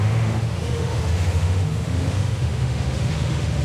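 Several race trucks' turbodiesel engines running hard as they pass close by in a pack; a loud, steady low engine sound.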